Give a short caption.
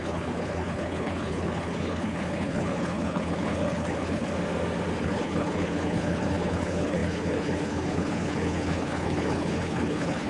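Steady mechanical hum of airport ground equipment: a low drone under several fixed tones.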